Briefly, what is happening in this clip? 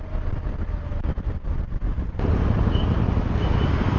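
Riding a KTM 390 Adventure motorcycle at speed: wind rush and road noise on the camera microphone with the engine running underneath.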